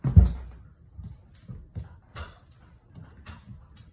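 A German shepherd shaking and mauling a plush toy: a thump about a third of a second in, then a scatter of short rustling and knocking noises as she thrashes and chews it.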